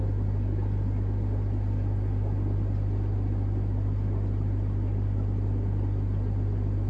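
Aquarium air pump humming steadily, with the gurgling of an air-driven sponge filter's bubble stream in the tank.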